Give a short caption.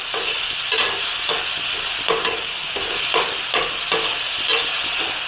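Chopped onions sizzling in a tadka pan of hot ghee and butter.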